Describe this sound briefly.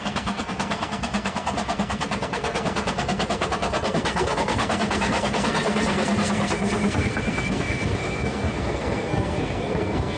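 Narrow-gauge steam train running in close by: locomotive and carriages rumbling, with the rapid clicking of wheels on the rails.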